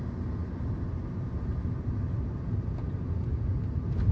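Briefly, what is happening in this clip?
Steady engine and tyre road noise heard inside a moving car's cabin, a low even rumble.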